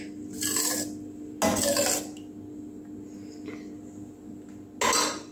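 Steel ladle scraping and clinking against a stainless steel kadai while stirring thin dal: a sharp knock at the start, then a few short scrapes spaced out over the next few seconds.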